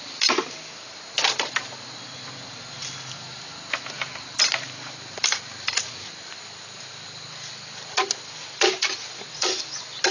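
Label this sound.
clicks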